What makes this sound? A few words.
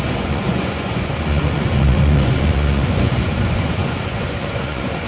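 thunder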